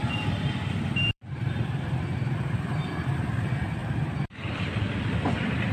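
Street traffic: a steady low rumble of passing vehicles, broken by two brief dropouts.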